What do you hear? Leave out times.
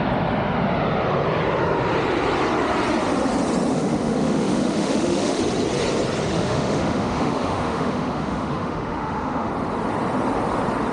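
Jet airliner passing low overhead on its landing approach.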